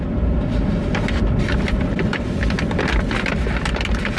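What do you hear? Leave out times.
Crinkling and rustling of a paper shopping bag with assorted clicks and knocks of someone settling into a car seat, over a steady low car rumble.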